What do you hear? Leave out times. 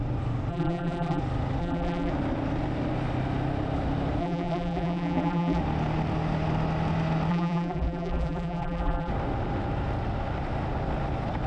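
Motorcycle engine running while riding.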